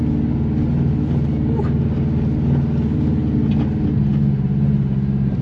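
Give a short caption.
A car engine running steadily at low revs.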